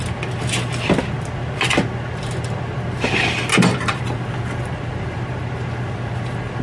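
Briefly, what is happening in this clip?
Kitchen knife cutting through a crisp toasted lavash wrap in a plastic bowl: a handful of scattered crunches and knocks against the bowl.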